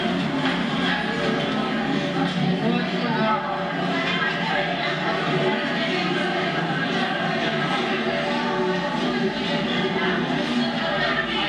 Plumlovska, Sound Booth
Its site-specific sound instalation. Sounds of energic big cities inside bus stops and phone booths in small town.
Original sound record of Prague by
Jakub Jansa